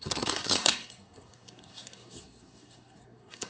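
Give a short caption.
Deck of reading cards being handled and shuffled.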